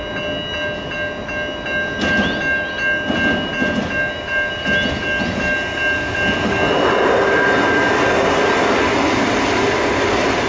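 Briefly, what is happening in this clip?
Suburban train running past on the rails.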